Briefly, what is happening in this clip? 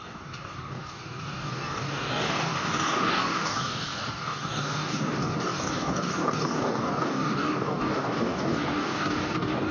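Motorcycle engine running under way, carrying several riders, with wind rushing over the microphone.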